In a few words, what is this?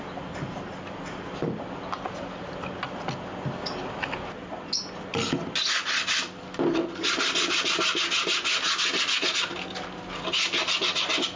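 wood scraping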